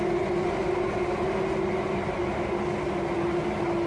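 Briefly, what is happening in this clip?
An Alstom Metropolis C830C metro train running between stations, heard from inside the car.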